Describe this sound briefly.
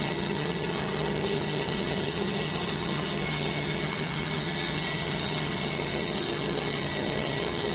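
Brausse PE 102-50 die cutter running: a steady mechanical hum with a few constant tones that does not change.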